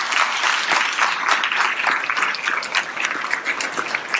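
Audience applauding at the end of a talk: a dense clatter of many hands clapping that thins out a little toward the end.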